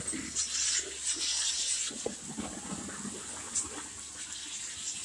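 Shotcrete sprayed from a hose nozzle with compressed air: an uneven hissing gush that swells and fades several times.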